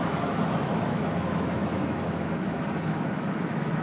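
Steady road and engine noise heard from inside a moving vehicle as it drives along a street.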